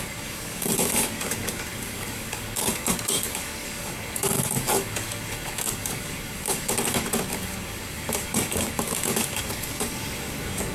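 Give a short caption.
Scattered, irregular clicks and taps of a replacement HEPA filter's frame knocking and snapping against the plastic housing of a Panasonic air purifier as it is pressed into place by hand, a tight fit.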